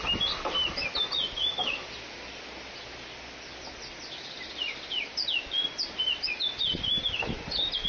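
A small songbird chirping in quick, repeated phrases of short notes, over a background of scattered knocks and thumps that thin out in the middle and pick up again toward the end.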